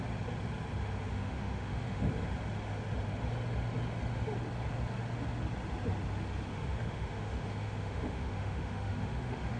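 A vehicle engine idling steadily: an even low hum that holds the same pitch throughout.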